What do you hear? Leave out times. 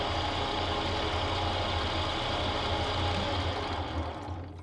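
Bridgeport-clone milling machine running steadily with a motor hum.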